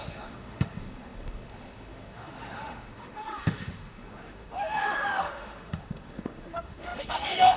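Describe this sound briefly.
A football being kicked, a few sharp thuds, with players shouting on the pitch.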